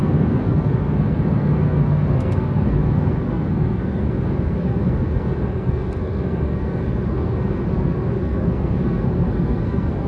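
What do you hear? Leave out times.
Car driving along a road.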